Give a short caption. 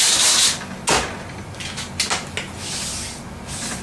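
Abrasive cloth strip pulled back and forth around an axe handle, shoeshine-style sanding.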